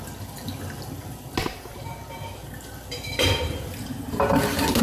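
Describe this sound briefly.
Water running from a tap into a sink, with sharp knocks and clatters now and then.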